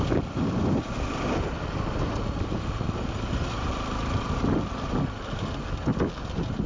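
Wind buffeting the microphone on a moving Bajaj Pulsar NS200 motorcycle, with its single-cylinder engine running steadily underneath.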